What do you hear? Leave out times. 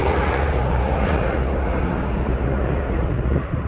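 Boeing 737's twin jet engines at takeoff thrust during the takeoff run and climb-out.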